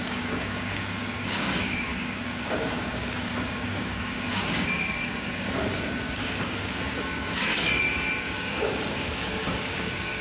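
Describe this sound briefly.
Optimizing crosscut saw running with a steady machine hum.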